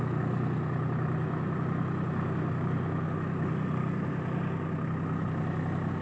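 Mahindra 575 DI tractor's diesel engine running at a steady speed.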